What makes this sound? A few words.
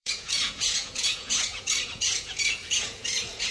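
birds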